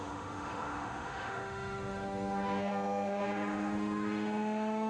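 Radio-controlled model airplane in flight overhead: its engine and propeller run steadily, the pitch creeping gradually higher and the sound growing louder about halfway through.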